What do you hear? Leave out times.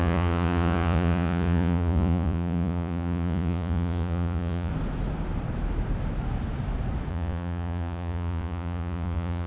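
Steady city road traffic: cars and buses running and passing.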